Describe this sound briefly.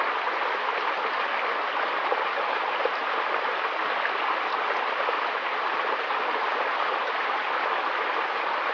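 A small rocky stream running over stones and little cascades, a steady, even rush of water with no change throughout.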